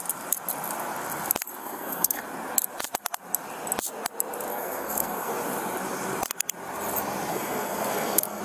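Handcuffs being put on at close range: several clusters of sharp metallic clicks and clothing rubbing against a body-worn camera's microphone, over a steady hum of street traffic.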